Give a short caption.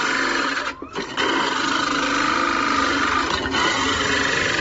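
Single-blade electric ice crusher running under load, grinding and shaving ice as the lid is pressed down.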